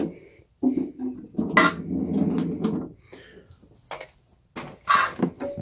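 Hard parts of a vintage Electrolux canister vacuum being handled: rubbing and rattling, a sharp click about two seconds in, and another short clatter near the end.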